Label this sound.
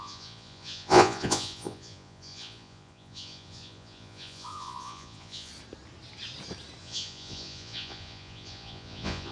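animal calls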